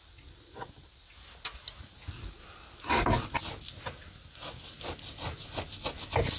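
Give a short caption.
Kitchen knife slicing raw beef on a wooden cutting board: irregular sawing strokes through the meat and sharp taps of the blade on the board.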